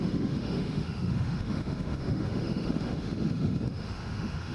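Suzuki DR-Z125 pit bike's single-cylinder four-stroke engine running steadily under way, mixed with wind rushing over the helmet-mounted microphone.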